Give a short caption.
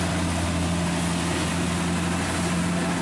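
Kubota rice combine harvester's diesel engine running steadily at constant speed, a loud, even drone.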